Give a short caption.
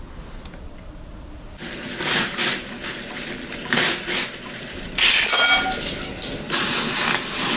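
Water boiling with shrimp in a metal saucepan, bubbling and popping, with clinks of a utensil against the pot.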